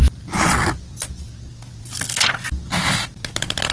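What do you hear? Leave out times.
Close-miked paper-craft sounds: paper and die-cut stickers being handled, slid and rustled in irregular short bursts, with scissors cutting card.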